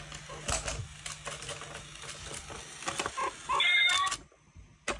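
Coin-stealing cat piggy bank toy clicking and knocking as a meerkat paws at it. About four seconds in comes a brief high-pitched meow-like tone.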